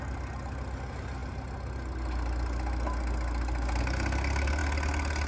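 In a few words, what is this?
shovel engine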